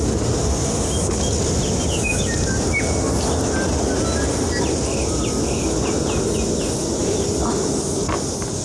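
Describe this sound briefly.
Steady high-pitched insect chirring from the grass.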